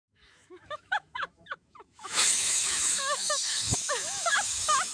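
Air escaping from a rubber balloon through its stretched neck: a few short squeaks, then about two seconds in a loud hiss begins with a squealing, wavering whine over it.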